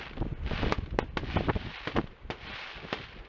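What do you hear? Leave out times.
Aerial firework shells bursting in rapid, overlapping succession.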